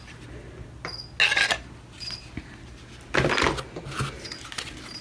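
Handling noises as a small knife in a plastic sheath is put back into a cardboard box among plastic packaging: a few short rustles and clicks, the loudest about three seconds in.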